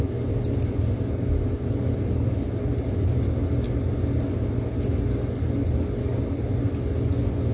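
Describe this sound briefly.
Split firewood logs burning in a wood stove's firebox, crackling with scattered sharp little pops over a steady low rumble.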